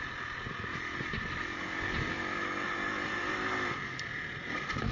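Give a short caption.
Husqvarna FE 250's single-cylinder four-stroke engine revving up and falling back again and again as the bike is ridden around a dirt track, with several sharp knocks.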